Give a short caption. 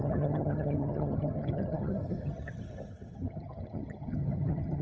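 Scuba regulator breathing underwater.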